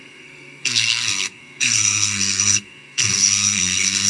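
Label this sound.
rotary tool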